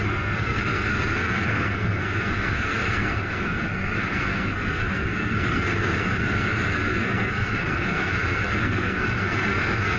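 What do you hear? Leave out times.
Sliding down a groomed ski slope: the steady scraping rush of edges over packed snow, mixed with wind on the microphone.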